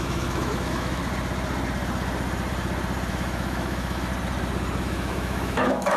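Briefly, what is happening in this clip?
Tractor engine running a tractor-mounted wood chipper, a steady low hum.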